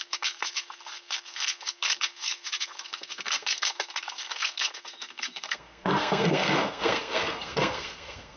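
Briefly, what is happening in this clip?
Wet concrete being mixed by hand in a plastic mixing tub: repeated gritty scraping strokes of a hoe through the mix against the tub.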